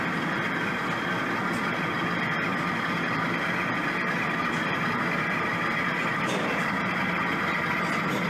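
Sound-equipped HO scale diesel locomotives running slowly, their DCC sound decoders playing a steady diesel engine sound through the models' small onboard speakers.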